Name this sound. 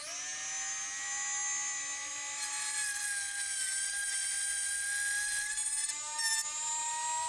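rotary tool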